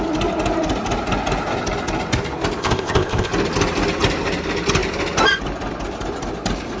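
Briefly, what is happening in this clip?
An engine running steadily.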